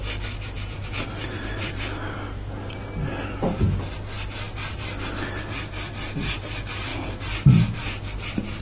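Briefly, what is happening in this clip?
Paintbrush working on watercolour paper.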